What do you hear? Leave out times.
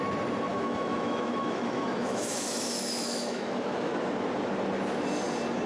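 Rome Metro train pulling into an underground station and braking to a stop.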